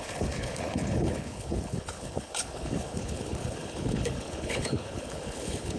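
Salmon roe frying in hot oil in a camp-stove pot, sizzling with a few sharp pops, while wind buffets the microphone.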